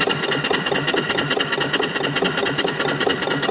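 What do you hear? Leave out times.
Hand-built live-steam mill engine (3-inch bore, 4-inch stroke, flyball governor) running on steam from its boiler, its exhaust beating in a rapid, even rhythm.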